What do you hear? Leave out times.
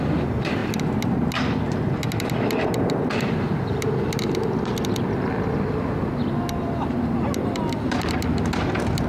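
Steady outdoor background noise with scattered short, sharp clicks and taps.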